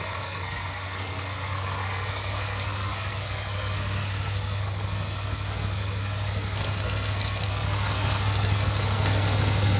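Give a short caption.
Class 35 Hymek diesel-hydraulic locomotive approaching with a steady low engine drone that grows louder.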